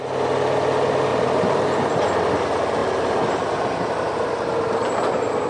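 A motor vehicle running steadily: an even rush of engine and road noise that holds level throughout, with a faint hum underneath.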